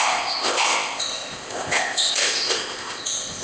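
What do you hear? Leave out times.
A squash rally: the ball struck by rackets and smacking off the court walls and floor in irregular repeated impacts, with short high squeaks from court shoes on the wooden floor.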